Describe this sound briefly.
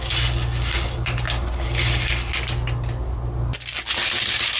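Noodle cooking water trickling and splashing from a pot into a stainless-steel sink as instant noodles are drained, in several long pours. Later come shorter crinkling and tearing sounds of seasoning sachets being opened and their powder shaken over the noodles.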